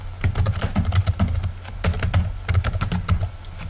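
Computer keyboard typing: keys clicking in an irregular run of keystrokes as text is entered.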